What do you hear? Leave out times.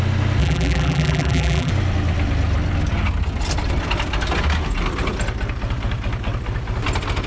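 UTB 445 DT 4x4 tractor's four-cylinder diesel engine running loudly, heard from the cab.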